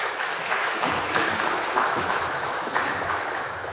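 Congregation applauding, many hands clapping, easing slightly near the end.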